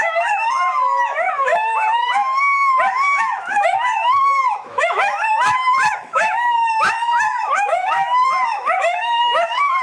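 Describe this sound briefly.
Two huskies howling together: long, wavering howls that keep rising and falling in pitch and overlap each other, with only brief breaks.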